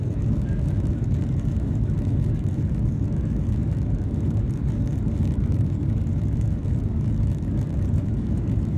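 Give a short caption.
Boeing 737-800 cabin noise over the wing: the CFM56 engines running at low taxi power, a steady low rumble with a faint hum above it, with no spool-up.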